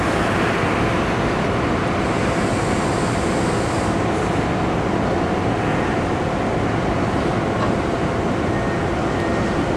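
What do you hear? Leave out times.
Steady road traffic noise of cars and trucks passing close by, swelling and easing slowly with no single sharp event.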